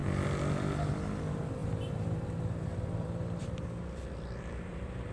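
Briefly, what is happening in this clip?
Road traffic: motor vehicle engines running nearby, with a steady low rumble and an engine drone that rises slowly in pitch.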